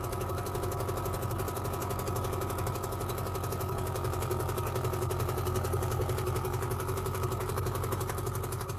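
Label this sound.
outboard motor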